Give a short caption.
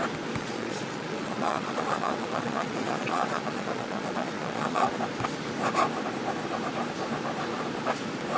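Noodler's Tripletail fountain pen writing cursive on lined paper with the nib turned over (reverse writing): faint, irregular scratching of short pen strokes.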